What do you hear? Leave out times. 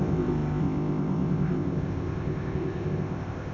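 Street traffic with a steady low rumble.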